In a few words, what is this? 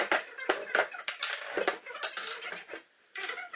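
post vise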